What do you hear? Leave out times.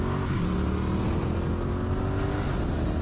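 Triumph Street Twin's 900 cc parallel-twin engine pulling under acceleration.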